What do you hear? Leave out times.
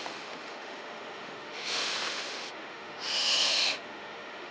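Four breaths blown into the valve of a Klymit inflatable sleeping pad, hissy puffs with pauses between them.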